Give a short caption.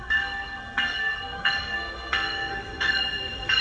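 Metra Electric bilevel electric multiple-unit train pulling into the station.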